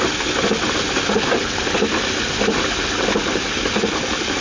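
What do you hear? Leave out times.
Steady hissing spray of water as bicycle tyres plough through a flooded, muddy track, throwing up muddy water.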